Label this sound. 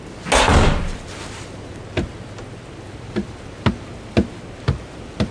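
door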